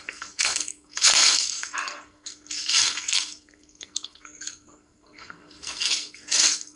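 A macaque chewing crunchy food: a run of crisp crunches, about one to two a second, the loudest about a second in, with a quieter stretch in the middle.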